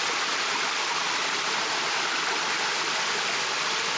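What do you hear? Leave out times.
Shallow mountain stream running over rocks and small cascades, a steady rushing of water.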